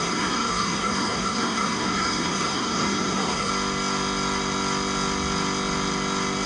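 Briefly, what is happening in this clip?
Refrigerator running.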